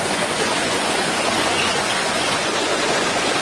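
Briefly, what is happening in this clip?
A shallow stream running steadily over rocks.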